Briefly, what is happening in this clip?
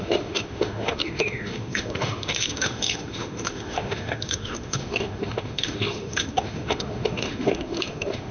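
Pieces of Swastik slate pencil being chewed with the mouth closed.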